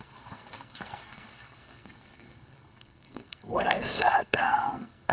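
Soft paper rustle of a picture-book page being turned by hand. About three and a half seconds in, close-up whispering begins, with a couple of sharp clicks in it.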